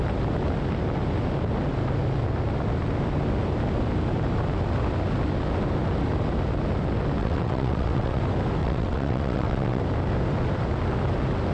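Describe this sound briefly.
Moto Guzzi Griso's transverse V-twin running at a steady cruise while riding, mixed with wind rushing over the microphone.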